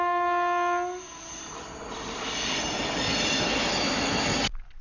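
Indian Railways train horn sounding one steady chord for about a second, then the noise of the passing train growing louder, cut off suddenly near the end.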